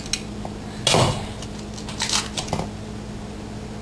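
An egg knocked once against the rim of a stainless steel mixing bowl about a second in: a sharp clink with a short ring. A few faint clicks follow as the shell is pulled apart.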